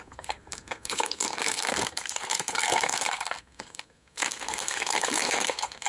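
Plastic wrapper of a four-pack of instant noodles crinkling as it is handled and turned over, in two stretches with a short pause between.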